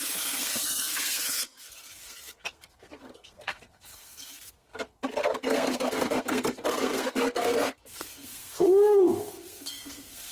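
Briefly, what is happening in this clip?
Shrinking disc rubbing across the high spot of a Model A's sheet-steel body panel in two runs, with light clicks between them.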